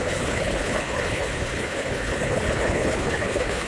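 Murmur of a waiting fireworks crowd over a steady rushing background noise, with a single short click near the end.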